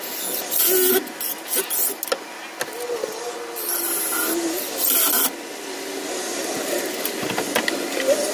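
Cordless drill driving screws into a wooden post in two short bursts, about half a second in and again about five seconds later.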